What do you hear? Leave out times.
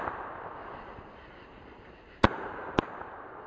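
Consumer fireworks going off.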